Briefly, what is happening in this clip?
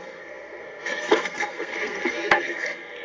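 Steady drone of a private jet's cabin in flight.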